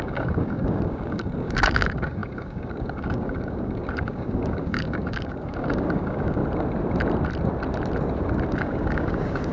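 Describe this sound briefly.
Wind and road rumble on a moving camera's microphone along a concrete road, with scattered sharp clicks and knocks from the mount jolting over bumps.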